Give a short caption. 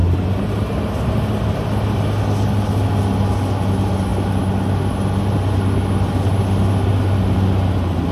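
CAT D6R XL crawler bulldozer's diesel engine running hard as the dozer pushes soil.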